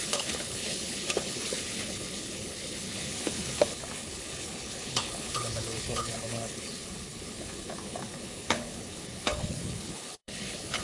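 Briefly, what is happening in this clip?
Shallots, tomatoes and lemongrass sizzling in an aluminium camping pot on a gas camp stove, stirred with a wooden spoon that clicks and scrapes against the pot again and again over a steady frying hiss.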